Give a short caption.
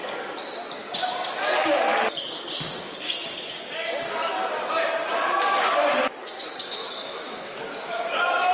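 Game sound in a basketball gym: a ball bouncing on the hardwood and voices from players and crowd, with loud surges and abrupt jumps where plays are cut together.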